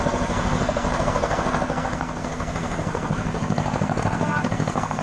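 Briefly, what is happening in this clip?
Light single-rotor helicopter descending to land, its rotor beating in a steady, rapid chop.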